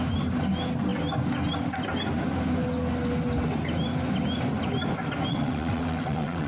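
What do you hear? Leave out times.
Small birds chirping in quick, repeated short calls over a steady low mechanical rumble, like a motor running.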